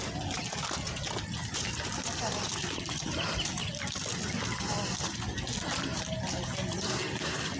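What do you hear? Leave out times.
Footsteps of a person walking on a rough dirt road, a quick regular series of short scuffing steps over a low steady background noise.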